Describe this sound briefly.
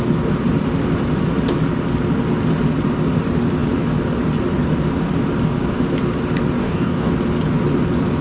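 Deep fryer with fish fillets frying in the oil: a steady low rumble and hiss of bubbling oil, with a few faint clicks.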